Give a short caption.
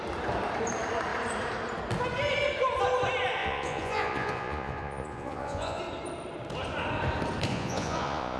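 Futsal players shouting and calling to each other in an echoing gymnasium, with sharp thuds from the ball being kicked on the hard court.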